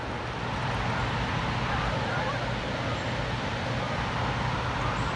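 Steady rush of fast-flowing river water.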